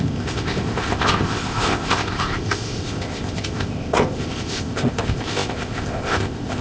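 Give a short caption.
Handling noise from sheets of insulation being fitted and pressed by hand against a sailboat's inner hull: light rustling, with several sharp knocks scattered through, over a low steady background hum.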